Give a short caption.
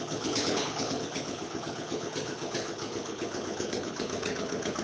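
Royal Enfield Classic UCE single-cylinder engine running with no silencer fitted, just started after an engine rebuild. It runs steadily.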